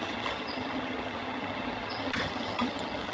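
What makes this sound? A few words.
hand tools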